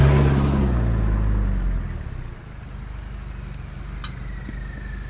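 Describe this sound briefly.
Off-road 4x4 engines, a Toyota Land Cruiser and a Suzuki Vitara, revving in repeated bursts, rising and falling, while driving through mud and water.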